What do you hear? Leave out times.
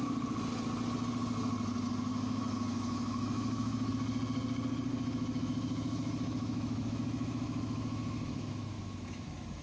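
Heavy tractor-trailer truck's diesel engine labouring at low revs up a steep climb under a full load.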